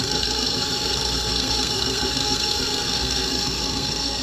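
Curtis Mathes HK510 cassette deck rewinding a tape: a steady whir from the transport motor and the spinning reels.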